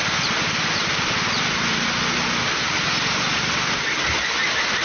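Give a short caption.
Steady rushing of flowing water at a dam.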